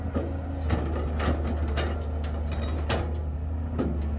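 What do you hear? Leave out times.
Heavy diesel earthmoving machinery running with a steady low drone and a wavering whine, with sharp knocks now and then.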